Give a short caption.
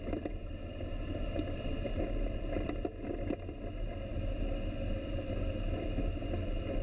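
ATV engine running steadily at trail speed, heard close from the quad the camera rides on, with scattered knocks and rattles as it rolls over the rough dirt trail.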